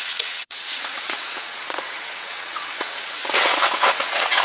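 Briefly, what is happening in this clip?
Hokke (atka mackerel) fillets and a sausage sizzling and crackling on a wire grill net, with a few sudden louder spits.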